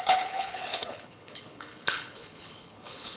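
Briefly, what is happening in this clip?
Hard plastic toys clicking and clattering on a tile floor as toy fish and toy fishing rods are picked up and set down, in a string of separate knocks.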